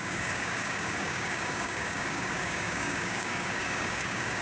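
Steady rushing background noise with a faint steady hum running through it.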